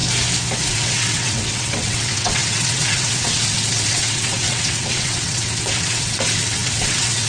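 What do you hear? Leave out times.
Sliced meat sizzling and frying in a non-stick frying pan on a gas burner, stirred with a wooden spatula that now and then gives small clicks against the pan.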